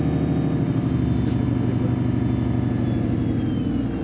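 MAN NL223 city bus's diesel engine idling steadily at a standstill.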